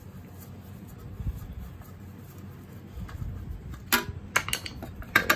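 Metal hand tools and small steel engine parts clinking: a quiet stretch, then a quick cluster of sharp metallic clinks about three and a half seconds in.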